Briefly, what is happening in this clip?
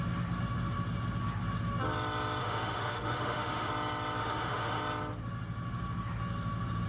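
Nathan K5HLB five-chime air horn on CP 8706 blowing the grade-crossing signal as the train approaches: two long blasts, a short one.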